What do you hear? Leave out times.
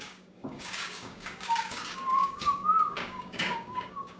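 Clicks and knocks of kitchen containers and utensils being handled at a counter.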